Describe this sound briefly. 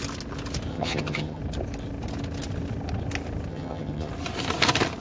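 Handling noise in a car.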